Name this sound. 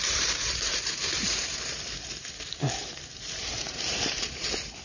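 rustling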